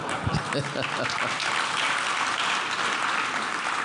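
Audience applauding, the clapping fading away toward the end.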